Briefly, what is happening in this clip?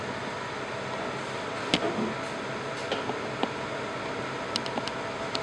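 Steady hum of running machinery with several faint tones in it, broken by scattered sharp clicks.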